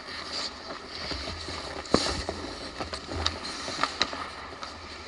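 Ice hockey skates scraping and carving on the ice, with hockey sticks and the puck clacking. A sharp crack about one and a half seconds in is the loudest sound, and several more knocks follow over the next two seconds.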